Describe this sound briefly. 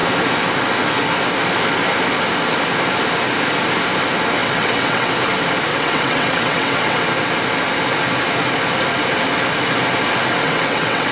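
Metal lathe running while facing a cast iron flywheel: a steady motor whine over the dry hiss of the cut.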